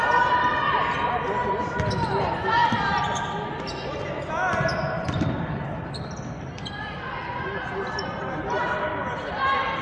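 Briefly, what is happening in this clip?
Basketball game in a large gym: players and bench calling out over the ball bouncing on the hardwood court.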